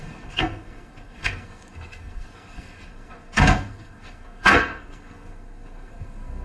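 Small double wooden cabinet doors in a wall being pulled shut from inside: a few light knocks, then two sharp bangs about a second apart, the second the loudest.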